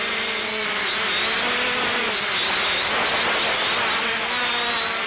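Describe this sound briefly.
Electric motors and propellers of an X550 quadcopter in flight, with several whining pitches over a steady rushing hiss.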